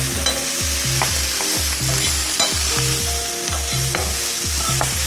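Vegetables sizzling steadily in a hot olive-oil frying pan, with five irregular sharp taps of a kitchen knife on a wooden cutting board as tomatoes are sliced.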